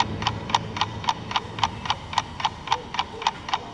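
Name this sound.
watch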